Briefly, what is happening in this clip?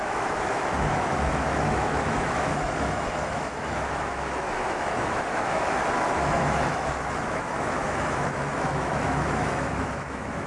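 Large arena crowd cheering and shouting in one continuous wall of noise, with a few louder swells.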